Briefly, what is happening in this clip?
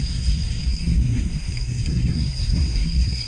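Outdoor ambience beside a fast-flowing flooded river: a low, uneven rumble of wind and rushing water on the microphone.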